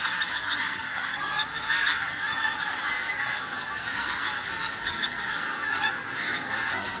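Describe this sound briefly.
A flock of pink-footed geese calling in flight overhead: a continuous chorus of overlapping high-pitched honks.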